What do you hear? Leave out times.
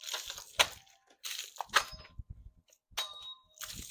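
A run of about seven sharp longsword strikes through water-filled plastic milk jugs. Several leave a short ringing tone, and splashing water follows between them.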